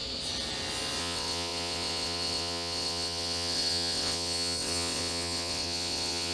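Table saw running with a steady high whine, its blade cutting through a hardwood blank with a hissing rasp from about half a second in.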